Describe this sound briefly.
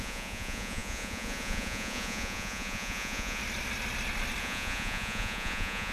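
Diesel engine of a car-carrier semi-truck running steadily.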